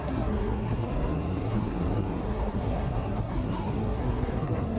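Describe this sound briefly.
Steady road and wind noise of a car driving along a highway: a continuous low rumble.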